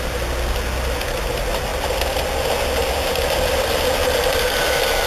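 LGB Spremberger G-scale model locomotive with its wagons running on garden track and coming closer: a steady electric-motor and gear hum with wheels clicking over the rails. Both grow louder toward the end.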